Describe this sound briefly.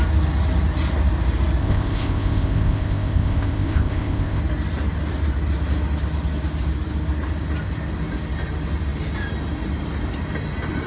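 A GE ES44AH diesel locomotive, running as a mid-train distributed-power unit, passes close by.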